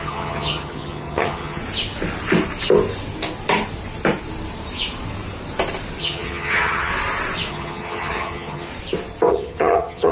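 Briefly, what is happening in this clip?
A steady high insect drone with scattered chirps and light clicks.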